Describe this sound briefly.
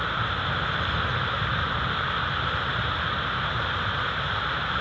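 Steady hiss with a low rumble underneath: the outdoor background noise picked up by a nest camera's microphone.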